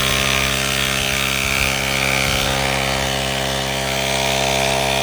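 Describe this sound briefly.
Hart cordless handheld air tool running steadily, blowing air through its nozzle to clear sawdust off a table saw top.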